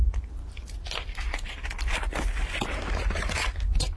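Paper pastry wrapper crinkling and crackling in many sharp snaps as a bread roll is handled in it, with a bite into the bread near the end. A steady low hum runs underneath.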